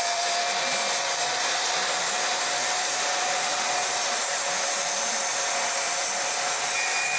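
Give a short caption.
Craftsman miter saw running steadily, its blade cutting through wooden boards.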